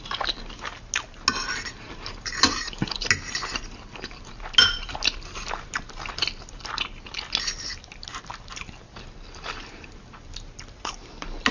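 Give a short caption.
Close-miked chewing of pork roast and vegetables, with crackly mouth sounds throughout. Several sharp clinks of a fork and spoon on the plate and bowl stand out.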